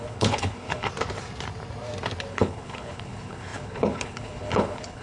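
Handling noise from a plastic bag and kitchen items being moved about on a counter: a handful of scattered light clicks and knocks over a faint rustle.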